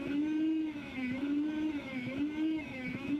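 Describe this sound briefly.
Nesco electric food slicer running as it slices smoked beef.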